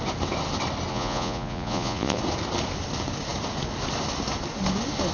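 Ground fountain firework spraying sparks: a steady hiss with scattered sharp crackles, over a low rumble of wind on the microphone.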